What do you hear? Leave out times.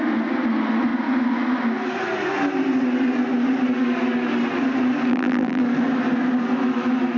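IndyCar race cars going by at racing speed, their engines a loud, continuous whine whose pitch falls as the cars pass.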